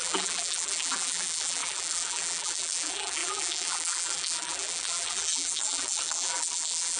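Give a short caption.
Mustard seeds, urad dal and dried red chillies sizzling in hot oil in an aluminium kadai during a South Indian tempering, with many scattered sharp crackles over a steady sizzle.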